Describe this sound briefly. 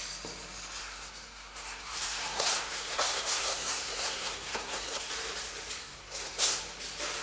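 A sheet of drawing paper handled and rolled up by gloved hands on a stainless steel table: rustling and sliding on the metal.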